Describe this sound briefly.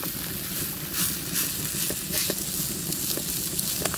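Crumbled white cheese sizzling in a hot pan as it is stirred and scraped with a wooden spoon, over a steady frying hiss. Scattered sharp clicks from the wood fire crackling.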